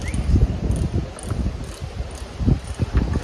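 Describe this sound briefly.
Footsteps, paw steps and knocks on a trailer deck and wooden dog crate as a large dog is handled and led out of the crate.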